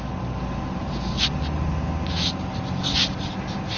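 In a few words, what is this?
machine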